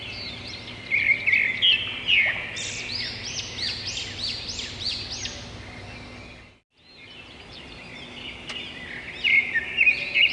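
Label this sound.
bird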